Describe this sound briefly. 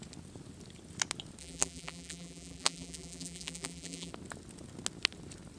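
Log campfire crackling, with irregular sharp pops over a low, steady rush of burning.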